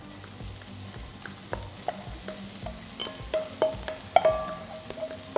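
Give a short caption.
Chopped onion sizzling in hot clarified butter in a frying pan, with many sharp metallic clicks and taps as it is scraped out of a steel bowl and moved around the pan.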